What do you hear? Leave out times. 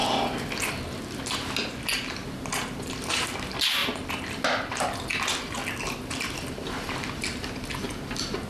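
Two people biting into and chewing jerk-sauced roast chicken legs close to the microphone.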